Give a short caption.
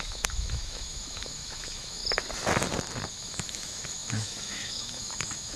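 Footsteps on a dirt track, a few soft irregular steps and scuffs, over a steady high-pitched drone of insects such as crickets.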